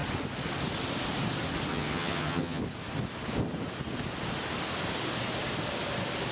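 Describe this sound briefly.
Strong storm wind rushing through trees and blowing across the camera microphone: a dense, steady noise with a few brief lulls.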